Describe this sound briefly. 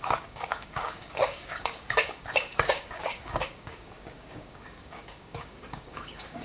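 Hand whisk beating cooled, set crème pâtissière in a glass bowl to loosen it.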